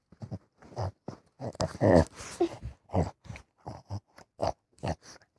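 Small dog play-biting at close range: a quick, irregular string of short noises from its mouth and breath, loudest about one and a half seconds in.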